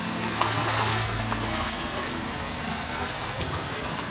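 Steady rushing and splashing of swimming-pool water, with a faint low hum underneath.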